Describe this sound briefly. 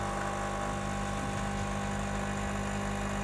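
La Cimbali Junior espresso machine's pump running with a steady hum while pulling an espresso shot.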